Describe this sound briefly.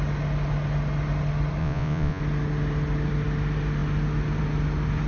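TVR 2500M's Triumph 2.5-litre straight-six heard from inside the cabin, running steadily at highway cruising speed.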